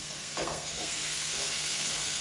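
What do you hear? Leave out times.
Vegetables stir-frying in a pan over a gas flame, sizzling steadily while a wooden spatula stirs them, with a few light knocks.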